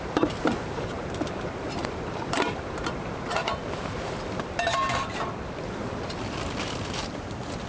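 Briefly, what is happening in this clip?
Metal cookware clinking and knocking as a frying pan is set onto the metal grate of a portable butane camping stove: a string of separate sharp clinks spread through, over a steady rushing background.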